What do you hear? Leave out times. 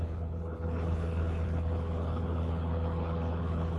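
Cessna 172's engine and propeller droning steadily, heard inside the cabin.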